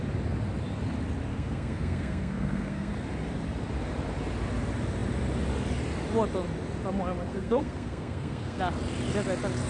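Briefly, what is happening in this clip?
Steady rumble of city road traffic, cars and motorbikes running along a busy multi-lane road.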